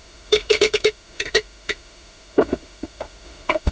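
Spoon clinking and tapping against a pot and jar as goose fat is scooped into the pot to be weighed: a quick run of clinks about half a second in, then a few single knocks.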